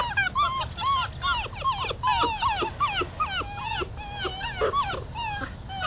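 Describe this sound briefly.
A litter of seven-week-old German Shorthaired Pointer puppies whimpering and whining, many short high cries overlapping one another.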